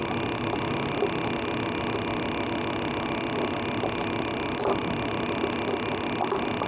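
Small scissors snipping open the moulded-over drainage holes in the base of a plastic flower pot: a few short sharp clicks, the loudest about four and a half seconds in and a close pair near the end, over a steady background hiss.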